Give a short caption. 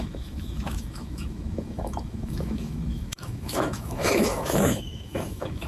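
Close-miked eating: a person biting and chewing crispy fried food and curried chicken, with many irregular crunches and mouth sounds.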